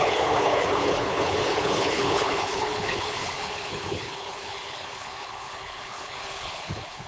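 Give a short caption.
Class 158 diesel multiple unit passing at speed.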